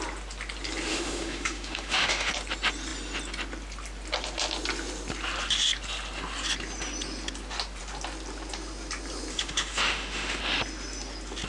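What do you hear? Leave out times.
Two cats eating wet cat food from bowls: soft, irregular chewing, smacking and licking, with small clicks.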